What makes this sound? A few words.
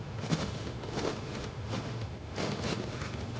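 kindling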